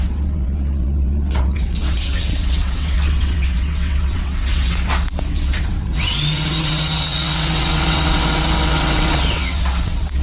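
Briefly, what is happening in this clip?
M7 railcar toilet flush cycle over the low rumble of the moving car.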